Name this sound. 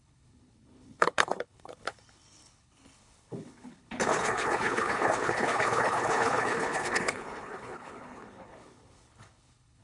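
pencil sharpener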